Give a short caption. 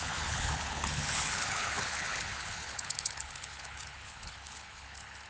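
Small scissors snipping and hands handling a birch bark knife sheath: scattered light clicks and snips.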